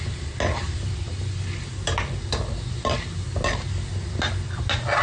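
Cumin and fenugreek seeds sizzling softly in hot mustard oil in a kadhai while being stirred, a utensil clicking and scraping against the pan about ten times at uneven intervals.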